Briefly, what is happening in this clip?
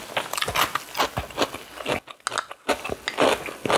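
Close-miked eating: a run of crisp crunchy bites and chewing.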